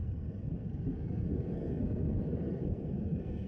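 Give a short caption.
Low, steady rumble of wind on the microphone.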